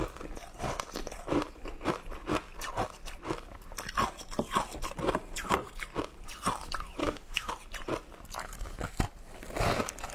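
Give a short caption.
A person crunching and chewing frozen ice blocks coated in matcha powder: a fast, continuous run of crunches as the ice is bitten and ground between the teeth.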